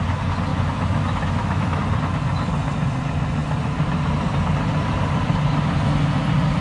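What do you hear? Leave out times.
Heavy diesel engine of a Shantui crawler bulldozer running steadily under load as it pushes dirt.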